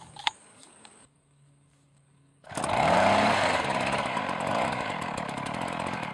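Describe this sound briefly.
Metal sampler parts clinking as they are handled.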